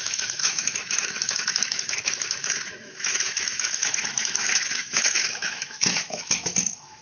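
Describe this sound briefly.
Battery-powered plastic toy train engines grinding and rattling, their motors and gears running while the wheels spin against the plastic track as the two engines push head-to-head.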